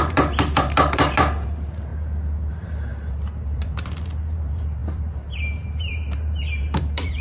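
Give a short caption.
A quick run of about eight sharp metal clicks from a hand tool prying at the E-clip on a Harley-Davidson footpeg's pivot pin.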